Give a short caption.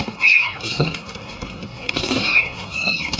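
Very young orphaned kittens mewing in a rapid series of short, high-pitched cries, several calls overlapping, while one is being bottle-fed milk replacer.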